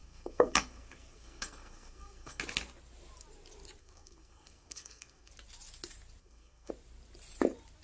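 Kitchen knife slicing through tomatoes held in the hand, with a few faint sharp taps as pieces drop into a plastic bowl.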